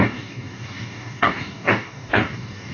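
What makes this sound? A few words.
knock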